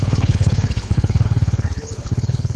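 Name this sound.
motorcycle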